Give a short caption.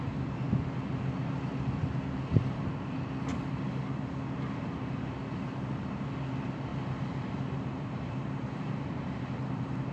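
Hitachi Zaxis 470 LCH excavator's diesel engine running under hydraulic load with a steady hum.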